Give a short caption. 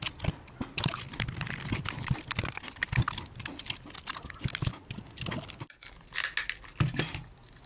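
Plastic shell of a DJI Mavic drone battery being pried and pulled apart by hand: irregular clicks, crackles and scraping of plastic, with some tearing and crinkling.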